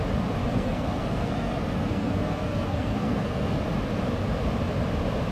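Steady rushing of white water from a small river waterfall cascading over boulders.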